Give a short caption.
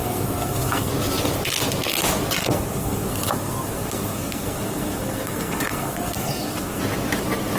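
Paper sheets rustling and handled, with soft clicks and taps as punched pages are pressed onto a disc-bound planner's metal discs.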